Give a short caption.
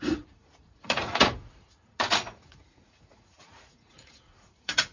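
Sharp metal knocks and clanks of hand tools (a ball-pein hammer and a punch) worked against a rusty cast-iron vaporiser.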